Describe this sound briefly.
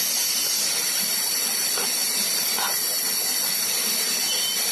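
Shallow forest stream flowing over rocks, a steady rushing and splashing of water.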